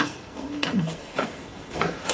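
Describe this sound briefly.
Irregular light clicks and taps from a card-mounted watercolour being handled, among a few short low hums of a man's voice.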